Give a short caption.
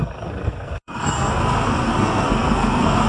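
Steady outdoor rushing noise with no clear single source.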